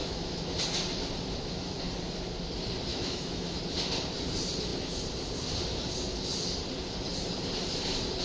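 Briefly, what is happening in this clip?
R211A New York City Subway car in motion, heard from inside the car: a steady rumble and rush of running noise with irregular sharp clicks and rattles from the wheels and car body.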